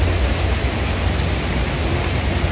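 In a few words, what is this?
river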